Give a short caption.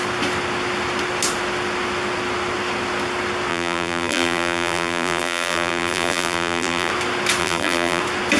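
A multi-tool blade punching and prying slots into the tinplate lid of a coffee can: irregular sharp metallic clicks and scrapes, scattered throughout, over a steady low hum.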